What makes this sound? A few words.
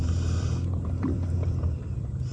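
trolling motor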